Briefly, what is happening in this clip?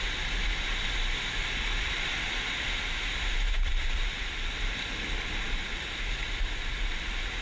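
Ocean surf washing and breaking against a rocky shoreline.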